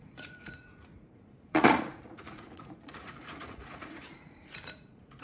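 Dried beef jerky pieces being picked off a plastic food dehydrator tray and dropped into a bowl: light clicks and rattles, with one louder knock about one and a half seconds in.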